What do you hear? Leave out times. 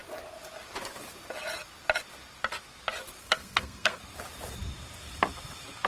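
Chopped vegetables sizzling in a frying pan on a portable gas stove, with scattered clicks and scrapes of a knife and spatula against the pan and a wooden cutting board as greens are tipped in and stirred.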